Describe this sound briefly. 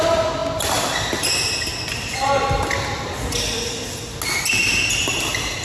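Badminton rally in a large echoing hall.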